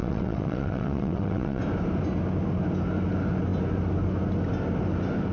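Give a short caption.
Heavy truck's engine running steadily at cruising speed, heard from inside the cab, with a constant low hum over tyre and road noise.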